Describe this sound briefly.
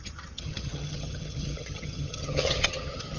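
Water trickling and splashing, with a few short knocks.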